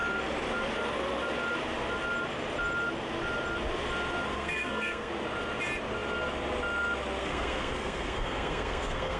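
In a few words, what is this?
bulldozer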